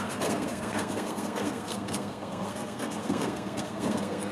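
Pen writing on a sheet of paper: faint, quick, irregular scratching strokes.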